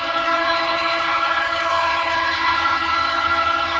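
Horn of a Norfolk Southern SD40-2 diesel locomotive sounding one long, steady chord blast that starts abruptly, over the low rumble of the diesel engine.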